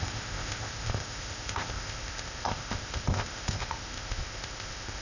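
Scattered clicks and keystrokes on a computer keyboard and mouse, a handful of separate sharp taps rather than continuous typing, over a steady low hum.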